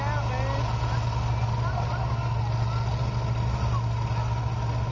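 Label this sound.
combine engine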